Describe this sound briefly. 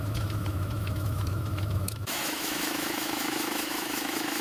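Workshop machine motor running with a steady low hum, with scattered sharp metal clicks and taps of small steel parts being handled. Later the steady machine sound changes, ending in a steady higher-pitched whine.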